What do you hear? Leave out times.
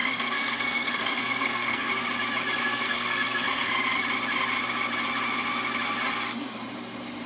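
Benchtop band saw cutting lengthwise through a wooden log.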